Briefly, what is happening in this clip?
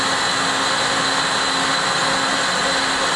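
Citizen A20 VII Swiss-type CNC lathe thread whirling a screw thread under flood coolant: a steady machine whine with several fixed tones over a dense hiss.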